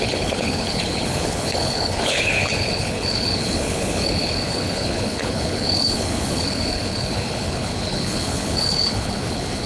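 Crickets chirping: a faint high chirp repeating about every three-quarters of a second, with a few soft clicks, the clearest about two seconds in.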